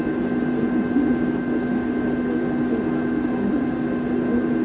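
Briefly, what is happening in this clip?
Steady mechanical hum of a running motor, holding one low tone and a few higher tones at an unchanging level.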